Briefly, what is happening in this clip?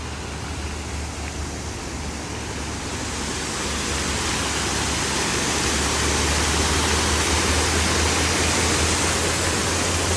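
Water rushing through and over a canal lock gate and splashing into the lock chamber below.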